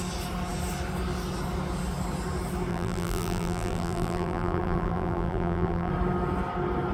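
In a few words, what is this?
freight train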